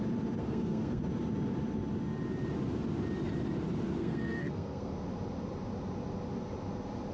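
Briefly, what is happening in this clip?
Steady running noise of a CAF Urbos 3 tram heard from inside.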